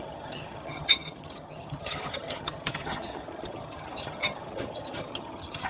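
Table knife cutting chunks off a cold, hard block of butter in its wrapper and scraping them onto slices of bread: irregular knife scrapes with light clicks of the blade against the plate.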